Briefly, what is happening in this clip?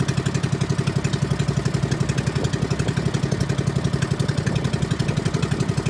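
Small engine of a motorized outrigger fishing boat running steadily with an even, rapid pulse, with no change in speed.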